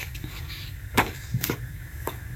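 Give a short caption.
Paper and card being handled in a cardboard box.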